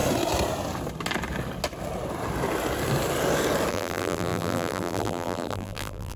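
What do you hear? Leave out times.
Skateboard on a concrete park: the loose board clattering onto the ground as a trick is bailed. After a short lull, the urethane wheels roll steadily across the concrete.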